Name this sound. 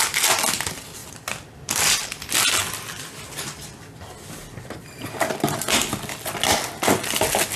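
foil wrapper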